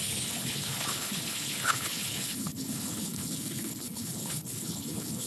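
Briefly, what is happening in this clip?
Rain falling steadily.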